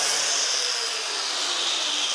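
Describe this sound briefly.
Electric angle grinder grinding the steel body tub of a 1943 Willys MB, smoothing down welds, with a steady high grinding noise.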